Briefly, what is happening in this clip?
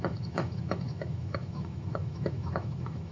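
Small clicks and ticks from fingers turning the trimmer potentiometers on a small circuit board and handling its wires. The clicks are scattered.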